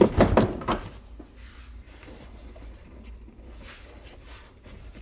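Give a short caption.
Scattered knocks, clunks and rubbing of a car's rear seat backrest being handled and worked loose.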